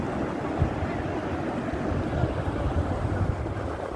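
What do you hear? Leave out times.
Flash-flood water rushing down a street in a fast, muddy torrent.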